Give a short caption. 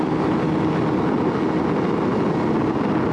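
Yamaha R6's inline-four engine running steadily while riding, with wind rushing over the camera microphone.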